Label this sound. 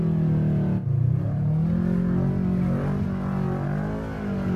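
UTV engine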